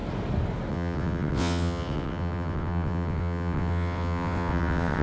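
Steady low rumbling background noise with a short, sharp hiss about one and a half seconds in, like a release of air.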